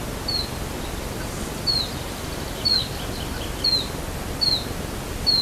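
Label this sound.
bird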